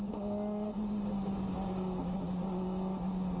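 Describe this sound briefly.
Renault 5 Turbo rally car's turbocharged four-cylinder engine, heard from inside the cabin, driven hard through the gears: its pitch climbs and drops again with each shift.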